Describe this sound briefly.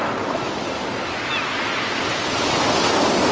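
Ocean surf.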